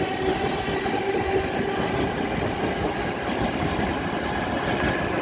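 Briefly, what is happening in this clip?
New York City subway trains. One rushes past close by with a loud, even rumble of wheels on track.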